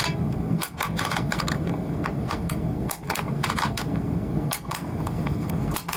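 A new, cheap plastic Dymo handheld embossing label maker at work. Its character wheel clicks as it is turned, and the handle snaps as it is squeezed to emboss each letter into the tape. The clicks are sharp and irregular, some single and some in quick runs.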